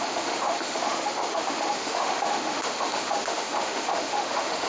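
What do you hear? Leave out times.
Small fire of dry leaves crackling and hissing as it is lit with a long-nozzle gas lighter.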